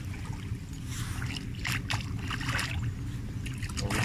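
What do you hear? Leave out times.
A hooked carp splashing at the surface of the water close to the bank as it is played in.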